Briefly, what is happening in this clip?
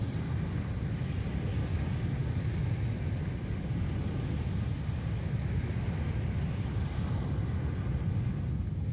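Small sea waves breaking and washing up a sandy beach: a steady surf hiss that eases and swells again as each wave comes in. Wind rumbles on the microphone underneath.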